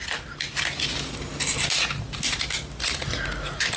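Packaging of a lip pencil two-pack being handled and opened by hand: a run of irregular crackles and clicks.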